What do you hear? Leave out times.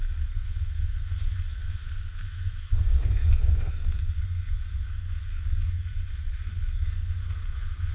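Steady low wind rumble on the camera microphone while riding a chairlift.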